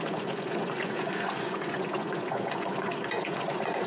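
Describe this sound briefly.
White peanut sauce boiling in a frying pan: a steady bubbling with many small pops. At this stage the peanuts still foam at the edges of the pan, which shows they are not yet cooked.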